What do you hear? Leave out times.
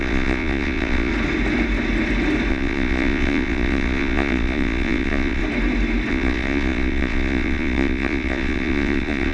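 Dirt late model race car's V8 engine running, heard from inside the cockpit. The sound is steady and loud.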